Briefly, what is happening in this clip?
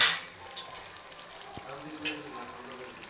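Mutton frying in an aluminium kadai with a low steady sizzle, a metal fork scraping and clinking against the pan, and sharp taps scattered throughout as eggs are cracked into the pan.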